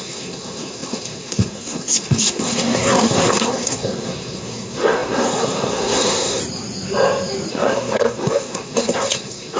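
Wooden drawing pencils clicking and tapping against a wooden desk as they are picked up and set down, a few separate knocks. A faint pitched background sound comes and goes around the middle.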